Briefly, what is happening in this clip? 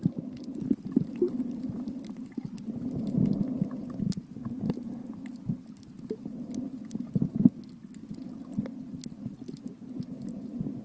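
Muffled underwater sound picked up by a camera in a waterproof housing: a steady low rumble of moving water against the housing.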